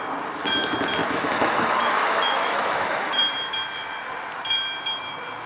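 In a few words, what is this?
crossing bell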